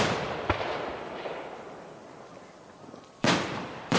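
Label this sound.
fireworks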